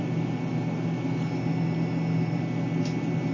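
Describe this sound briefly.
A steady low machine hum with a thin high whine runs throughout.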